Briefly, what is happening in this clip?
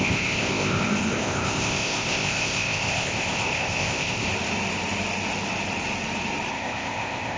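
Two TCDD DE 22000-class diesel-electric locomotives hauling a passenger train past.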